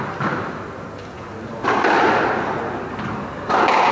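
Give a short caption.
A squash rally.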